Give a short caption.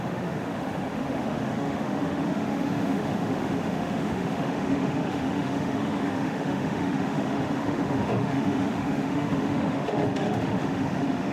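Cat 320C tracked excavator at work: its diesel engine running steadily under load as the bucket digs and scrapes through frozen soil and stones.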